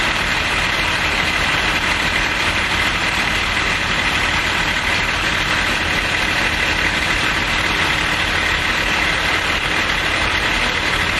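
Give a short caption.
Fire-truck diesel engines running steadily as a constant drone, with a faint steady whine above it. The engines are working the pumps that feed the aerial ladders' water streams.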